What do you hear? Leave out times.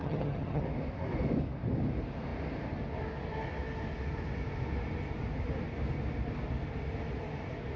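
Interior of a Class 319 electric multiple unit running at speed: a steady rumble of wheels and running gear on the track, with faint steady tones over it.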